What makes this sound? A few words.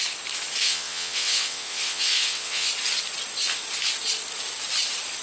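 leaf litter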